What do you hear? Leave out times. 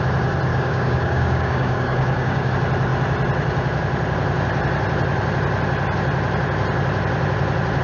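Skoda 706RT six-cylinder diesel engine of a 1977 Jelcz 272MEX bus running steadily as the bus drives, heard from inside the cabin.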